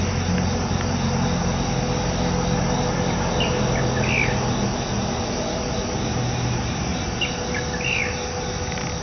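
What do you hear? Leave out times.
Insects trilling steadily at a high pitch.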